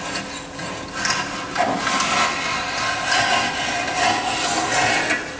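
Hand scraper scraping along the flange of an engine oil pan in quick, uneven strokes, taking off old gasket material, with a sharp click near the end.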